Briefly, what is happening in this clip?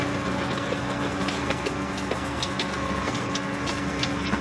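Case 130 tractor engine running steadily under load while pulling a working McHale V660 round baler, with scattered clicks and rattles from the baler.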